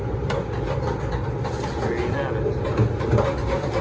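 Nieco chain broiler running with its gas burners lit and the conveyor chains turning on a replaced drive motor and chain: a steady low rumble with the steel chains clicking and clanking now and then, one sharper knock about three seconds in.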